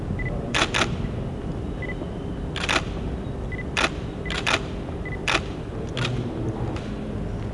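Camera shutters clicking, about eight sharp clicks over several seconds, some in quick pairs, with faint short high-pitched beeps between them.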